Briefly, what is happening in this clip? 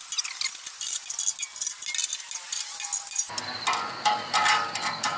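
Ratchet wrench clicking in quick, irregular runs as a nut is tightened on an anchor bolt.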